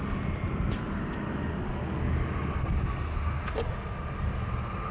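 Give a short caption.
Scooter ride on asphalt: wind buffeting the microphone over a steady rush of rolling tyres, with a faint steady whine and a couple of light clicks.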